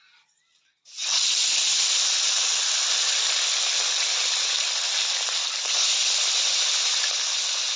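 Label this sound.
frying fish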